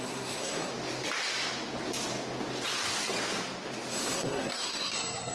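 Footsteps and a few scattered knocks of handling as a cardboard box is set down on a stainless-steel workbench, over a steady low hum and hiss.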